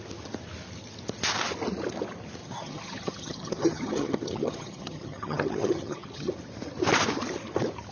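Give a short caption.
A wooden paddle dipping and pulling through lake water beside a small wooden boat: a few splashing strokes with dripping and sloshing between them.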